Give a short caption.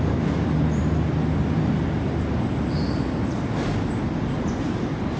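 Rainforest ambience: a steady wash of background noise with a few faint, short, high bird chirps.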